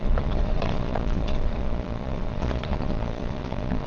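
Scattered, irregular clicks of computer keyboard keys, about one or two a second, over a faint steady hum.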